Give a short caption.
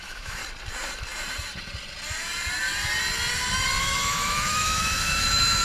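Kuberg Ranger 14 kW electric motorbike under way.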